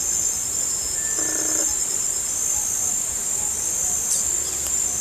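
Steady high-pitched trilling of insects, with a second, fainter pulsing call just below it.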